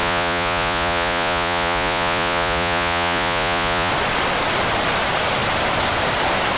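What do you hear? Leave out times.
Mountain river water rushing over rocky riffles and small waterfalls: a steady, even rush of white water.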